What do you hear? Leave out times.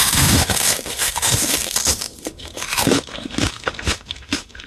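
Close-miked crunching and chewing of crispy grilled beef large intestine (tongdaechang), its fried casing crackling in dense bursts.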